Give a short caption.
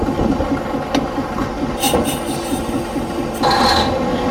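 Machinery of a 1940s Industrial Brownhoist 250-ton railroad wrecking crane running, heard from inside its house beside the hoist drums and gears.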